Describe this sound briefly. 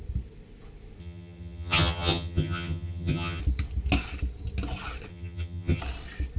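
A metal spoon clinking and scraping against a stainless steel mixing bowl while potatoes and grilled vegetables are tossed in mayonnaise.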